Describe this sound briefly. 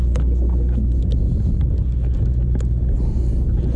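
Boat engine running steadily with a low hum. Scattered light clicks and knocks sound over it.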